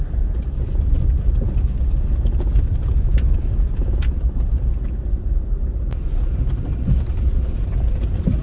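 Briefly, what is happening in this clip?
Steady low rumble of a car's engine and tyres, heard from inside the cabin while driving.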